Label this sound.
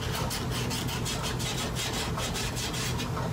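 paintbrush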